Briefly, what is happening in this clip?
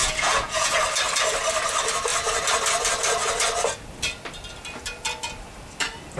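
Wire whisk stirring hot cocoa milk in an enamelled Dutch oven, scraping and clicking against the bottom and sides of the pot as the milk heats.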